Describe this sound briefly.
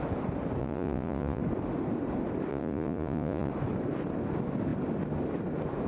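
Kawasaki ZX-6R inline-four engine running under way through a string of bends, muffled inside the GoPro housing on the mirror arm, under steady wind rush over the microphone.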